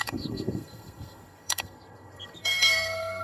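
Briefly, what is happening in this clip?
Chicks and ducklings peeping, many short high chirps throughout.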